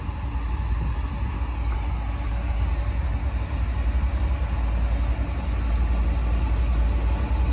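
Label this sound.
freight train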